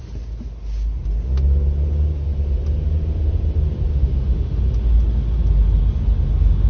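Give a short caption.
Car interior noise.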